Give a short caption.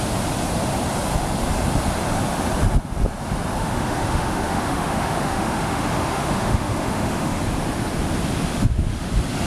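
Ocean surf: large waves breaking and foam rushing in a continuous loud wash, with wind buffeting the microphone as a deep rumble.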